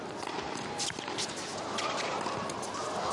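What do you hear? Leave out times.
Tennis rally in an indoor arena.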